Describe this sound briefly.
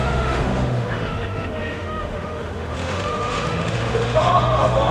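A Piper Super Cub's engine and propeller drone steadily overhead.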